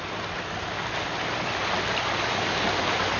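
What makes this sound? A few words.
ambient noise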